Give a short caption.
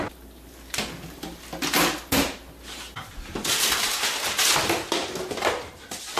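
Household items clattering and knocking as someone rummages through a refrigerator and a lower kitchen cabinet.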